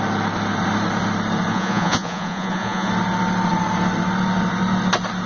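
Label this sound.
gunshot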